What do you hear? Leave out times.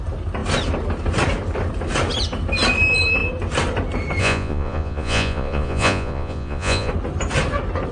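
Flywheel chaff cutter chopping green fodder.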